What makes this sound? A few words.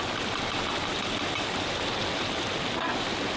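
frying food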